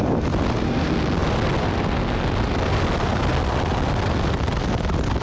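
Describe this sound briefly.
Honda CRF450RL's single-cylinder four-stroke engine running at speed, heavily mixed with steady wind noise on the microphone.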